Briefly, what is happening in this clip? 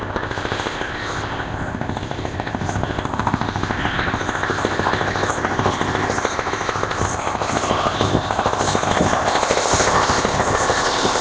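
Bell 206L LongRanger helicopter approaching, its rotor and turbine growing steadily louder as it comes in.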